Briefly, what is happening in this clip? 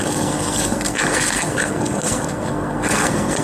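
Potting compost and a plastic plant pot being handled while a seedling is potted up: light crackling and scraping rustles.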